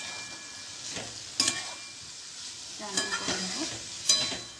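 A metal spatula stirs and scrapes chopped banana stem and potatoes frying in a kadai, over a steady sizzle. The spatula knocks against the pan three times, each knock leaving a short metallic ring.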